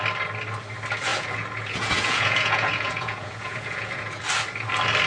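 Old concrete mixer running with a load in its turning drum: a steady low hum under the rushing, swelling and fading noise of wet concrete and gravel tumbling inside. A few sharp clicks and rattles come through on top.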